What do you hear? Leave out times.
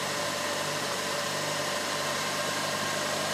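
1988 Ford Mustang LX four-cylinder engine idling steadily.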